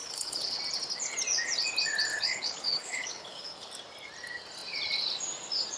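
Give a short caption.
Birds chirping and trilling over a steady outdoor hiss.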